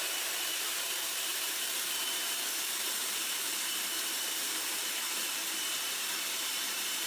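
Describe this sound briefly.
Rig-mounted core drill cutting a hole through a concrete wall, running steadily under load. It makes a loud, even grinding noise with a thin high whine over it.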